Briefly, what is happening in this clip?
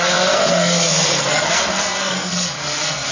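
Rally car running hard through a tight course, its engine revving up and down with tyres squealing.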